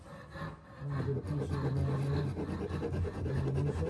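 Hand file or rasp scraping across the end of a round wooden mallet handle clamped in a vise, in repeated strokes that grow louder from about a second in.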